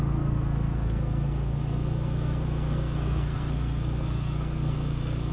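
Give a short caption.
A motor vehicle's engine running steadily at low revs.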